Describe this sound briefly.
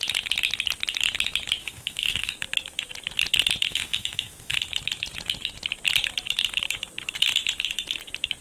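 Rainbow segmented plastic fidget toy wiggled close to a microphone.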